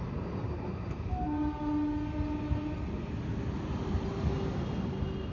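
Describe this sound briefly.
Vande Bharat Express electric multiple-unit train passing close by: a steady rumble of wheels on rail with rapid clicks over the rail joints.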